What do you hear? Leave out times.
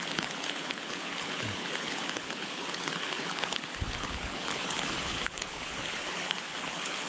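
Steady rain falling on the creek water, an even hiss thick with the sharp ticks of single drops.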